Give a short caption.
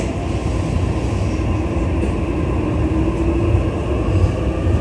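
Running sound inside a JR East E233-3000 series electric train pulling away from a station: a low rumble.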